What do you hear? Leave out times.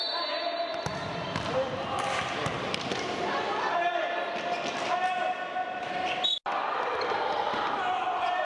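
Sound of an indoor futsal match in an echoing gym: many voices shouting from players and spectators, with the ball thudding off feet and the hard court. Several brief, steady shrill tones come through, and the sound jumps a few times where the footage is cut.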